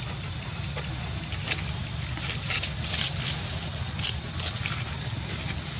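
Steady, high-pitched drone of insects holding one pitch throughout, over a low steady rumble. A few short, faint high chirps come and go in the middle.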